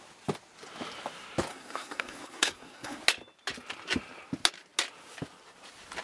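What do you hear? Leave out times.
A hiker scrambling over rock with a handheld camera: footsteps and shoe scuffs on stone, with many irregular sharp clicks and knocks from handling and carried gear.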